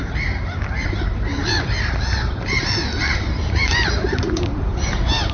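Many birds calling at once: short chirps repeating and overlapping, with a louder one about three and a half seconds in.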